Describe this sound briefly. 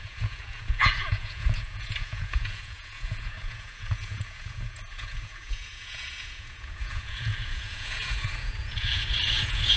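Wind rumbling on an action camera's microphone, with skis hissing and scraping over packed snow on a downhill run.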